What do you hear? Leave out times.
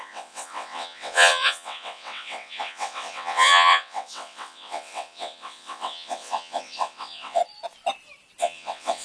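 Chickens clucking: fast runs of short clucks.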